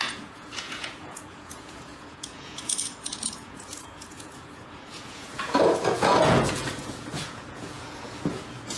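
Small metal engine parts clinking and being handled on a workbench: scattered light clicks, a ringing clink partway through, and a louder scraping knock a few seconds later.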